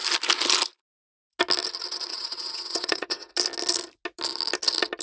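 Poker chips clicking and clattering against each other in a run of separate short takes split by brief silences: one of about a second, a longer run of rapid clicks from about one and a half seconds in, and another near the end.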